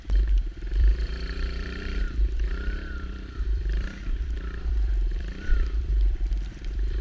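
Kawasaki KLX110 dirt bike's small single-cylinder four-stroke engine running under way, its pitch rising and falling with the throttle, with wind rumbling on the microphone.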